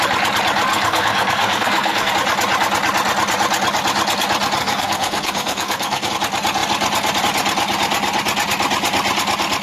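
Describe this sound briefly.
Small engine on a salvage barge running steadily, with a fast, even rattle and no change in speed.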